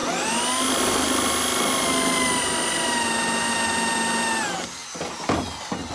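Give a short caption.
Electric drill with a spot weld cutter bit drilling out a factory spot weld in the steel cab floor rail.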